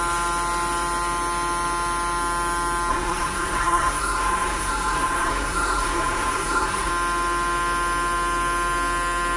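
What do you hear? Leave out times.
Homemade 8-volt DC-powered voltage-boosting generator circuit running, giving a steady electrical hum made of several steady tones.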